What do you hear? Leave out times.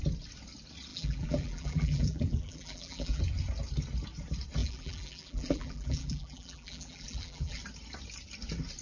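Kitchen tap running into a stainless steel sink while mushrooms are rinsed by hand.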